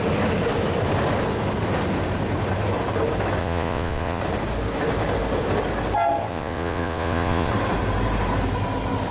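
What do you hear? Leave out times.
Long freight train of hopper cars rolling past.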